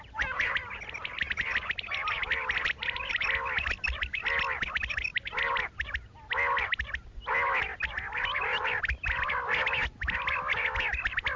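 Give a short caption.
Quails calling in a rapid, almost unbroken run of short repeated notes.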